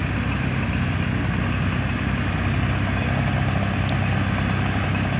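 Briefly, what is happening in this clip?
Bucket truck's engine idling steadily.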